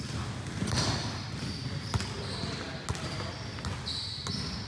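Basketball bouncing on a hard gym floor, about five irregular bounces, the loudest about a second in, echoing in the large hall.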